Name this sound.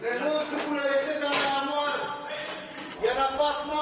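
singing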